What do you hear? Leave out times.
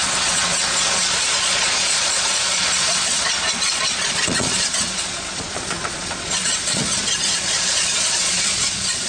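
Beaten eggs being whisked in a bowl with faint light clicks.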